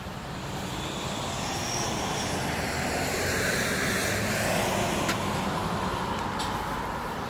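A motor vehicle passes by, its sound rising to a peak about four and a half seconds in and then fading, over a steady low traffic rumble.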